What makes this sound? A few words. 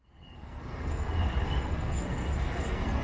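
rumble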